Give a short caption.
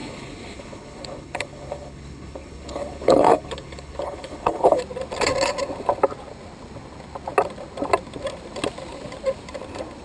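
Paragliding harness gear being unclipped: scattered rustles, clicks and knocks of straps, buckles and carabiners.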